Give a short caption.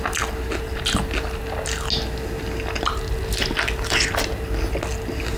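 Close-up chewing and biting into a crispy birria queso taco, with scattered crunches.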